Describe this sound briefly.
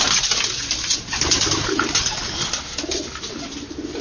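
Domestic pigeons cooing continuously, with several louder rushing bursts of noise.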